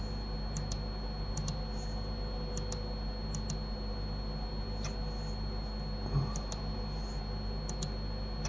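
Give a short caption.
Computer mouse clicks, about a dozen, mostly in quick press-and-release pairs at irregular intervals, over a steady low hum.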